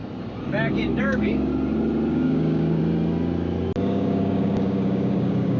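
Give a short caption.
Mack semi-truck's diesel engine heard from the cab while under way, its note changing in steps a few times before it settles into a steady run at road speed.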